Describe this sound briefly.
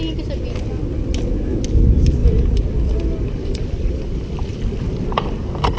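Wind buffeting an action camera's microphone.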